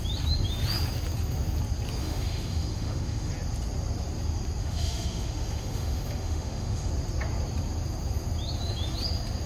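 Steady chorus of insects, with a bird's pair of short rising chirps just after the start and again near the end, over a low rumble.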